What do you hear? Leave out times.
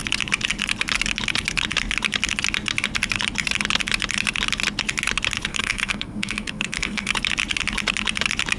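Fast, continuous typing on a Bakeneko mechanical keyboard with lubed Hyperglide Black linear switches on an FR4 plate and CRP keycaps: a dense stream of keystrokes.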